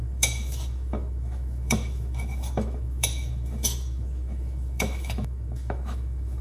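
Small kitchen knife slicing through a sausage and tapping against a plate, about nine sharp clicks at irregular intervals, over a steady low hum.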